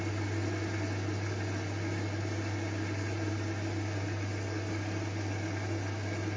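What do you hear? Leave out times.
Bosch VarioPerfect front-loading washing machine running a wash cycle: a steady motor hum with water and laundry churning in the drum.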